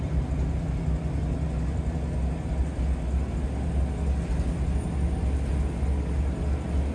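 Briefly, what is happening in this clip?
Scania L94UB Wright Solar single-deck bus on the move, heard from inside: a steady low engine drone under road and body noise.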